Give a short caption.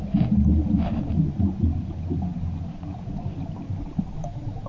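Scuba diver breathing through a regulator underwater.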